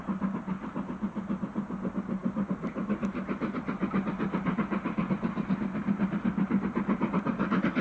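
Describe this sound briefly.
Steam locomotive working hard uphill, its exhaust beating in a rapid, even rhythm.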